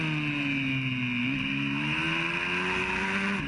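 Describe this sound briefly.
YCF 125cc four-stroke pit bike engine heard onboard at speed on track, its pitch repeatedly climbing under throttle and dropping away, with sudden steps at the gear changes.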